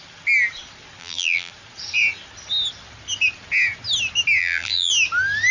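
Green-winged saltator (trinca-ferro) singing: a series of clear whistled notes, mostly falling slurs. They come faster toward the end and close on a long rising whistle.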